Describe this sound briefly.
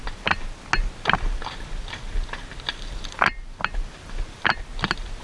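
Shod horse walking over rocky, gravelly ground.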